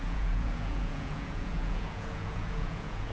Inside the mine, we climbed into an hard to reach tunnel and we found this strange old tank, where water streams with curious motor sounds.